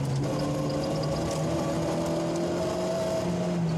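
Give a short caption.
Rally car engine running hard, heard from inside the car. Its pitch steps up and down several times, as with gear changes.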